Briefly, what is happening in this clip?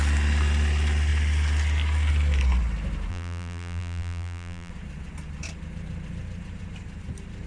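Car engine running at low speed, its pitch rising and falling several times as it is revved lightly to creep the car over the objects.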